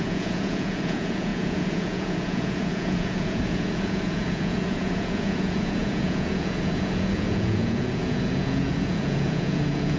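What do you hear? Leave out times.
Trolza-5275.03 "Optima" trolleybus riding, heard from inside the passenger cabin: a steady running rumble with road noise.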